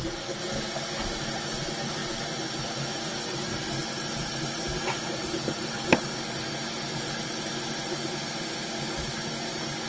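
Steady hiss of workbench background noise with a faint hum, and a few small clicks, the sharpest and loudest about five and a half seconds in.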